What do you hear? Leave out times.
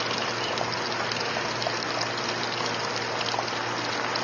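Steady stream of water running from a solar water heater's clear plastic outlet tube and splashing onto gravel.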